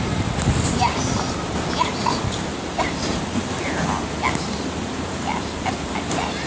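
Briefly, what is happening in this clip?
Steady outdoor background hiss with scattered faint clicks and a few brief high chirps, and a voice heard faintly now and then.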